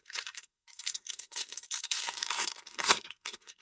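Foil wrapper of a Topps Chrome baseball card pack crinkling and being torn open, a run of crackling with one sharp loud tear about two and a half seconds in.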